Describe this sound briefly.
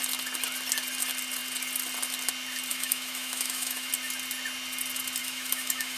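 Small pink plastic spoon stirring and scraping a thick candy paste in the plastic tray of a Kracie Popin' Cookin kit: many small irregular clicks and scrapes, over a steady background hum.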